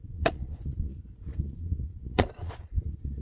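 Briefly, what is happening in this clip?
A digging tool chopping into hard, dry ground to break up the dirt.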